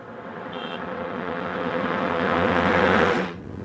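A truck approaching along the road, its engine and tyre noise growing steadily louder for about three seconds and then cutting off abruptly. A brief high chirp sounds about a second in.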